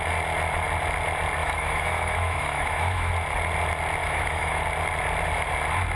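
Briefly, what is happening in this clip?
Yamaha YZ250F four-stroke single-cylinder dirt bike engine under way, its note rising and falling as the throttle is worked, heard close up from a camera mounted on the bike, with a steady rush of noise over it.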